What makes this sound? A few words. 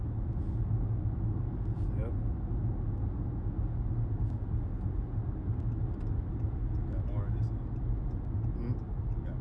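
rumble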